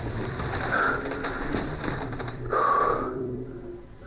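Bedding rustling as a person shifts and sits forward in bed, with a loud breath out about three seconds in.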